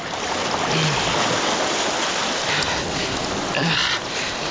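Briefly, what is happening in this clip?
Surf washing in steadily with wind buffeting the microphone, and a few short grunts of effort from a man straining to pull a shark in.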